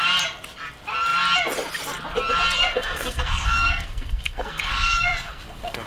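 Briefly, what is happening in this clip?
Domestic fowl calling.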